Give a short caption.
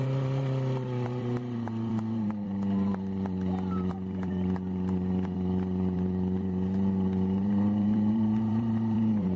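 Portable fire pump's engine (up-to-1500 cc class) running at high revs while it pumps water out to the hose jets, a loud steady drone.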